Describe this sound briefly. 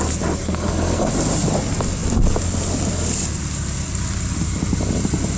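UAZ off-roader's engine idling steadily.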